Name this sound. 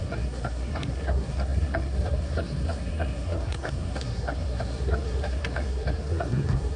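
hazard flasher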